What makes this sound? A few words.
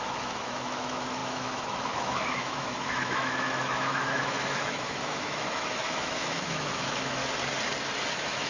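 car engine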